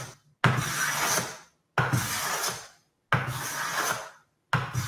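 Hand smoothing plane cutting shavings from a wooden board in repeated push strokes: the tail of one stroke, then four more, each starting sharply and fading out, about one every 1.3 seconds. The iron has just been advanced a little, so it takes slightly more substantial shavings than a very fine setting.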